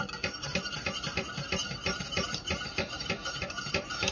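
Wire whisk stirring freshly added grits in a metal saucepan, the wires clicking and scraping against the pan in a quick, steady rhythm that starts a moment in.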